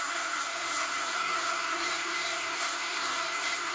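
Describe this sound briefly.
Handheld hair dryer blowing on a wet watercolour layer to dry it: a steady rush of air with a steady hum.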